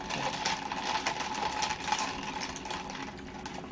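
Sucking an iced drink up a plastic straw: a rapid, rattling slurp lasting about three seconds that fades near the end.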